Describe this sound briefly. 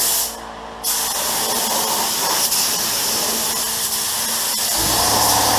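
Pro-Tek 4000 HVLP gravity-feed spray gun hissing as it sprays base coat at about 25 PSI. The air stops briefly several times as the trigger is let off between passes.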